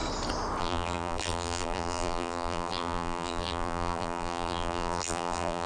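Close-up chewing of a mouthful of crusty baguette sandwich, with a couple of sharp crunches, one about one and a half seconds in and another near the end.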